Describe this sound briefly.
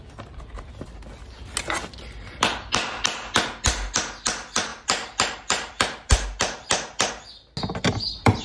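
Farrier's driving hammer tapping horseshoe nails through a steel shoe into the hoof wall: several runs of quick, sharp metal taps, one run per nail, with short pauses between.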